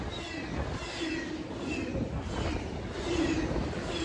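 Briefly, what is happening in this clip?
Double-stack intermodal freight train of container well cars passing at speed.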